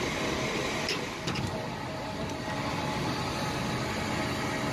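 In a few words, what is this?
aircraft cabin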